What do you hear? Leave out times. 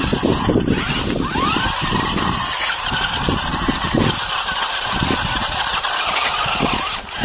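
A 1/16 scale 4WD RC rock crawler driving over loose sandy dirt: the whine of its small electric drive motors and gears, with irregular crunching and crackling from the tyres in the dirt.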